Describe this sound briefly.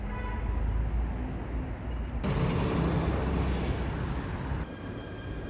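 Subway train running.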